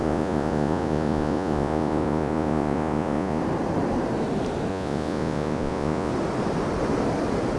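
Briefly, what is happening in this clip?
Storm surf of the Black Sea washing up a sandy beach: a steady hiss and wash of breaking waves and foam running over the sand.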